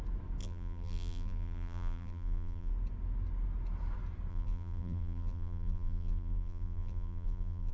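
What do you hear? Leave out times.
Car cabin noise on the move: a steady low rumble of engine and tyres on the road.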